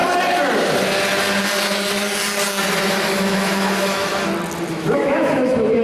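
A pack of compact four-cylinder race cars running together on a paved oval. Several engines rev up and down through the turn, settle into a steadier drone mid-pack along the straight, then rise and fall in pitch again near the end.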